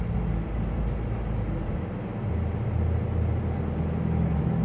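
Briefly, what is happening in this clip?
Chevrolet C8 Corvette Stingray's 6.2-litre V8 running through a custom-fabricated Aero performance exhaust.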